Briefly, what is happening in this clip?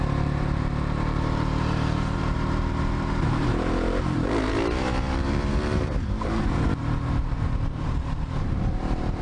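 Husqvarna 701 Supermoto's single-cylinder engine running on the road, rising in pitch several times as the bike accelerates through the gears, with steadier cruising between.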